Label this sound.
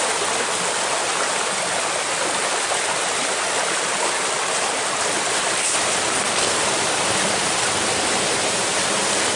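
stream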